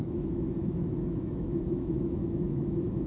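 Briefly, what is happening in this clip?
Jet airliner cabin noise in flight.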